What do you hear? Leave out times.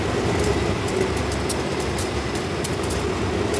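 Diesel-electric locomotive of the State Railway of Thailand drawing slowly into a station, its engine running with a steady drone and low rumble.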